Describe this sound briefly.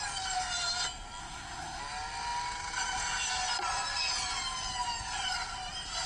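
Fire hose stream hitting a burning car.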